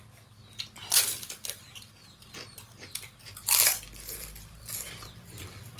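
Close-miked eating of pani puri: crisp puri shells crunching and chewing mouth noises, with two louder bites about half a second in and about three and a half seconds in, and small wet clicks between them.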